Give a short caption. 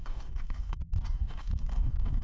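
Many horses' and mules' hooves clip-clopping at a walk on a gravel road, the steps overlapping irregularly.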